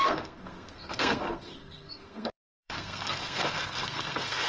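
Metal clicks and knocks of a truck's cargo-door latch being worked, then, after a brief gap, the scratchy rustle of woven plastic rice sacks being lifted and shifted, growing louder before it stops near the end.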